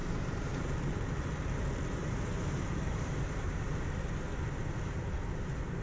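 Steady engine, tyre and wind noise inside the cabin of a turbocharged 3800 V6 Pontiac Grand Prix cruising at highway speed.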